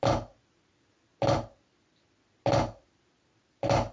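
Drum flams played with wooden drumsticks on a rubber practice pad: four short, dry strokes about 1.2 s apart. In each, the lower stick lands just ahead of the main stroke.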